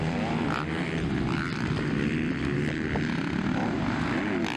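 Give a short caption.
Several motocross dirt bikes racing on a dirt track, their engines revving up and down as the riders work the throttle through jumps and corners.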